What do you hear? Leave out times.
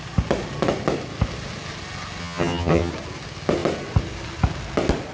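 Aerial fireworks launching and bursting.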